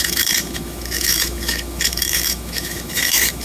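Pencil being twisted by hand in a small handheld manual pencil sharpener, the blade shaving the wood in a series of short, irregular scraping rasps.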